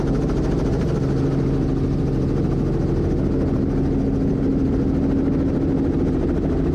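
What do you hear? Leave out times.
Robinson R44 helicopter's six-cylinder Lycoming piston engine and rotor running steadily, heard from inside the cockpit, with the helicopter low over the ground. A loud, even drone with a few steady low tones.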